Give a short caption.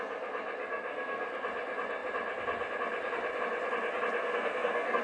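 Lionel O-gauge Western Maryland Shay model locomotive running steadily toward the microphone along three-rail track, growing gradually louder as it approaches.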